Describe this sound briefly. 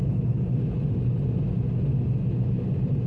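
Cabin noise of a McDonnell Douglas MD-88 climbing after takeoff: its rear-mounted Pratt & Whitney JT8D turbofans and airflow make a steady low drone.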